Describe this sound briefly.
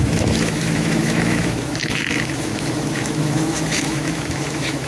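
Giant honeybees buzzing in a steady hum, with a few short clicks and crackles over it.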